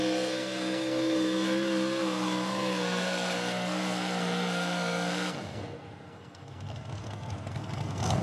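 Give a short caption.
Gasoline 4x4 pulling trucks running at full throttle while dragging a pulling sled, in separate runs cut together.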